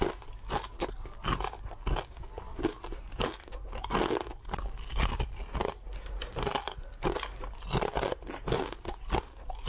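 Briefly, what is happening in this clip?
Close-miked biting and chewing of chunks of ice: a dense run of crisp crunches, squeaky and crunchy, one after another without pause.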